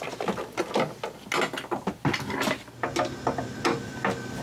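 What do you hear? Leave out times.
Car interior trim being taken apart by hand: plastic door and trunk panels and their clips clicking, knocking and rattling as they are pried and pulled free.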